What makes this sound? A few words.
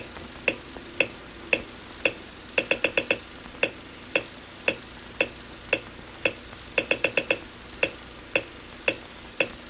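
ticking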